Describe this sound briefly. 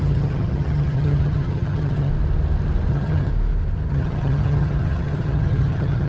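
Steady low drone of the Sabuk Nusantara 71 passenger ship's engine, heard on the open deck, with an even hiss of wind and water over it.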